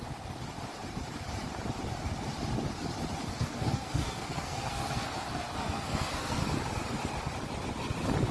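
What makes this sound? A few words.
ocean waves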